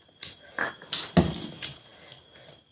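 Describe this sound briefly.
Close-up eating sounds: cooked chicken leg pieces torn apart by hand, bitten and chewed, heard as scattered short clicks and tearing sounds with quiet gaps between.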